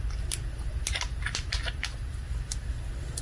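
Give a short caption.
Scattered light clicks and taps from small glass nail polish bottles with plastic caps being handled: a bottle capped and set back into its foam tray, long artificial nails tapping against glass and plastic.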